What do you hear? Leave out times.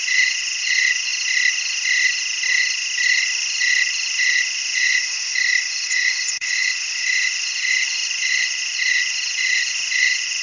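Night chorus of insects and frogs.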